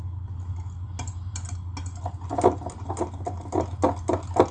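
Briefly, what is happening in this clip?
Wire whisk beating a thin batter in a glass bowl.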